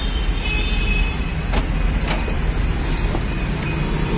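Ford Transit's electric sliding side door motor running as the door slides open after the dashboard button is pressed, with a couple of clicks about two seconds in, over a steady low hum.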